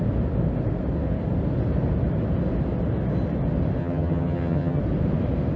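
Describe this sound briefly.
Distant freight train crossing a high steel railroad trestle: a steady, unbroken rumble of the cars rolling over the bridge.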